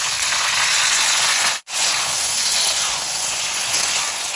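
Chopped tomatoes sizzling loudly as they are tipped into hot mustard oil in a kadhai. The sizzle breaks off for a split second about two seconds in, then carries on steadily.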